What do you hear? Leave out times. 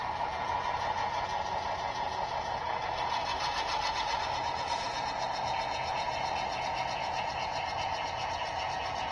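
Model railroad train running slowly through a switching move: a steady small-motor whir with fast, even clicking from the running gear and wheels on the track.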